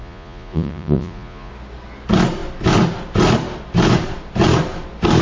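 Power driver tightening a lag bolt through a wall-mounting bracket into a stud, run in six short trigger bursts about half a second apart. Two light knocks come before it, about half a second in.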